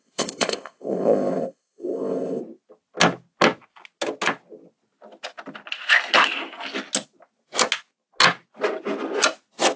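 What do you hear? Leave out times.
Small magnetic balls clicking sharply as they snap onto one another, dozens of separate clicks, with short bursts of rattling as strips of balls roll and slide against each other while being pressed into place.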